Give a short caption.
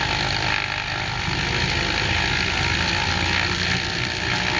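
Cessna 182H's six-cylinder Continental O-470 engine and propeller running steadily, with heavy wind rush over an outside-mounted camera.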